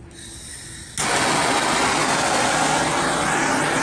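Handheld propane torch being lit: a faint hiss of gas, a sharp click of the igniter about a second in, then the steady roar of the flame burning.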